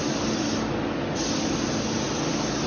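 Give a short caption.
Gravity-fed compressed-air paint spray gun hissing steadily as red paint is sprayed onto a car body, over a steady low hum.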